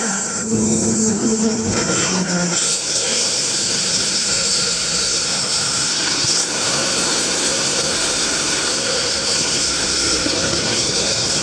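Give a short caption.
Cummins QSL9 six-cylinder diesel running and driving a Sullivan 900CH portable air compressor.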